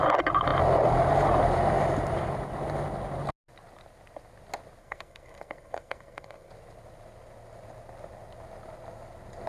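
Nissan Patrol SUV's engine running under load as it drives past close by, cutting off abruptly a third of the way in. A quiet stretch follows, with scattered small clicks and a faint distant engine that grows louder near the end as a Nissan Navara pickup approaches.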